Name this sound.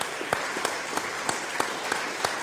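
applause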